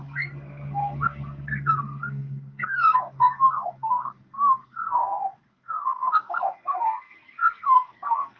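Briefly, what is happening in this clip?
Eurasian magpie (Pica pica) mimicking a siren in runs of short whistled notes that bend in pitch, broken by brief pauses.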